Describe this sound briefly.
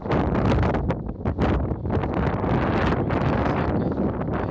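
Strong wind buffeting the microphone, loud and gusty.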